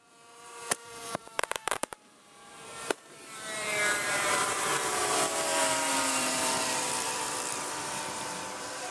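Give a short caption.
Propeller engines of several radio-controlled model warbirds droning overhead.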